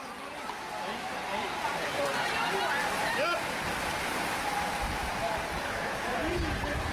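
A peloton of racing bikes rushing past a roadside crowd: a steady whooshing hiss with scattered spectator voices and shouts, and a low rumble in the second half.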